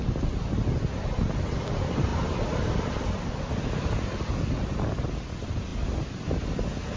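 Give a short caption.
Tropical storm wind gusting hard and buffeting the microphone, over a continuous rushing of wind and surf. The gusts swell and ease without stopping.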